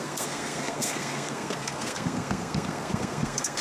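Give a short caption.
Steel tube parts clicking and knocking as they are fitted and clamped in a bench vise.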